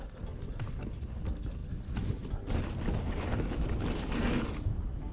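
Haro Shift R7 full-suspension mountain bike rolling fast down a dirt trail: irregular clicks and rattles from the bike over bumps, then a louder, steady rush of tyre noise on the dirt from about halfway.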